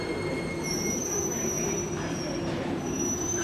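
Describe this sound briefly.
Singapore MRT electric train braking to a stop at the platform, with rumble and steady high-pitched squealing from its brakes and wheels.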